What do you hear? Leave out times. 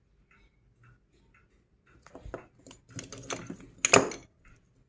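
Plastic magnetic sticks and balls of a construction toy clicking and snapping together and rattling as pieces are pulled off and attached, in scattered bursts.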